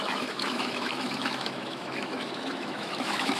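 Water from a garden hose running into a plastic bucket of liquid, a steady splashing gush as the bucket fills.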